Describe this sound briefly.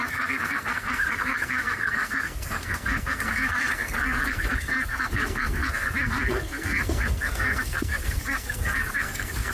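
A large flock of domestic fowl calling nonstop, many calls overlapping.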